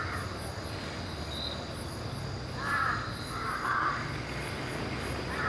Tanah Rata, Pahang, Malaysia - drone log 20/02/2913
evening ambience above the village
(zoom h2, binaural)